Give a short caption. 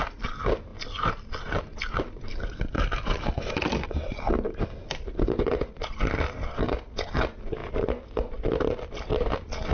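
Crushed ice being bitten off a frozen mound and chewed: a dense, continuous run of crisp crunches with no pause.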